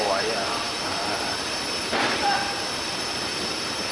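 Open-air football pitch ambience: a steady hiss under players' shouts, with one sharp thump of a football being kicked about two seconds in.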